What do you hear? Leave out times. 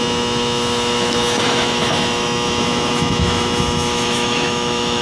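A steady electrical hum with several even tones.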